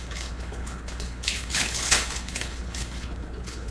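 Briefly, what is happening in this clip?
Foil trading-card packs and cards being handled.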